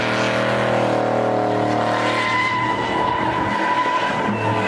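Pickup truck doing donuts: its engine is held at high, fairly steady revs while the spinning rear tires squeal.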